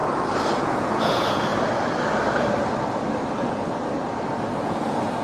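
Steady rushing background noise with no distinct events: shop ambience picked up by the presenter's microphone.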